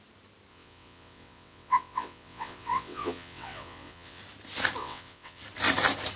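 Two-week-old puppy giving a string of short, high squeaks and whimpers starting about two seconds in, followed by two louder rustles of fleece bedding being handled.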